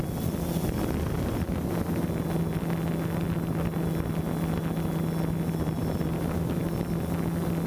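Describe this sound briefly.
Quadcopter drone's motors and propellers running in flight, a steady hum that dips out briefly now and then, mixed with wind on the camera microphone.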